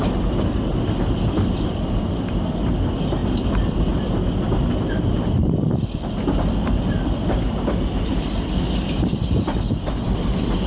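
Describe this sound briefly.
Narrow-gauge railway carriage running along the track, heard from on board: a steady rumble of wheels on rail with a thin high wheel squeal, broken by occasional knocks and jolts.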